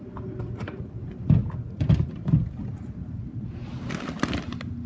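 A few soft thumps, then rustling about three and a half seconds in, as a small dog brushes against wrapped presents and a paper gift bag.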